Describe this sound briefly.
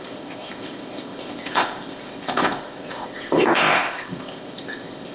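Irregular soft knocks, taps and scratches of two F2 Savannah cats' claws and paws scrambling over a carpeted cat tree and wicker basket as they play-fight.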